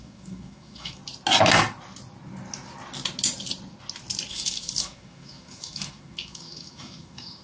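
Hands working raw chicken wing pieces, with soft wet squishing and small clicks. About one and a half seconds in comes one louder knock, the kitchen knife laid down on the bamboo cutting board.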